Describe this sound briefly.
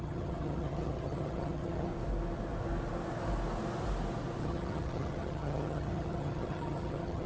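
Engine and road noise inside a truck cab cruising at highway speed, about 48 mph. It is a steady drone with a low rumble and a constant hum.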